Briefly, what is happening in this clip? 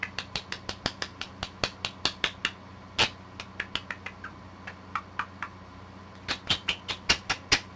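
A budgerigar chattering: runs of rapid clicks mixed with short chirps and warbling squawks, over a steady low hum from the recording.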